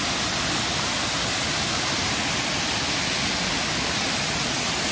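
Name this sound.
stream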